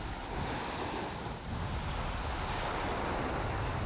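Small waves breaking and washing up the shore in a steady hiss, with wind buffeting the microphone in a low rumble.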